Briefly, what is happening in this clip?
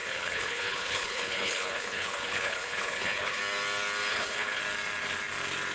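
Small 63cc gas scooter engine running while riding.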